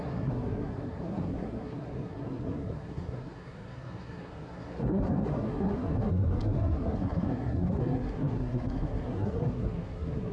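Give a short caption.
Thunder rumbling in repeated rolling surges through a heavy thunderstorm, over steady rain.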